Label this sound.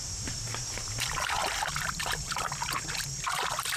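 water splashing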